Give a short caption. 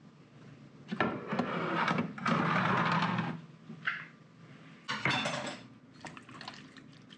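Kitchen handling noises: wet squishing of sauce-coated raw chicken thighs being worked by hand in a metal bowl, with scattered knocks and clatter of pans and dishes. A steady low hum runs underneath.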